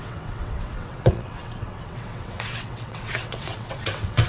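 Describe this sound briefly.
Handling noise on a phone's microphone: scattered rubbing and scraping with a few sharp knocks.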